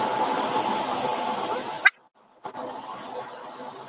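Background noise with a faint steady hum coming through participants' open microphones on a video call. About two seconds in there is a sharp click and a brief dropout, and the noise then comes back quieter.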